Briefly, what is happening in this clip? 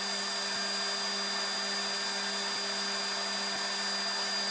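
Table saw running steadily, with a few short bursts of cutting as a small wooden block is fed through the blade along the fence.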